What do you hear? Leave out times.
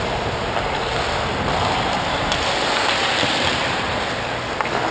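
Steady rush of wind on the microphone of a skater's camera, mixed with skate blades scraping the ice.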